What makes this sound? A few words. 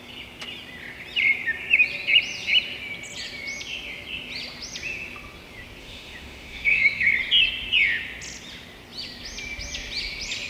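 bird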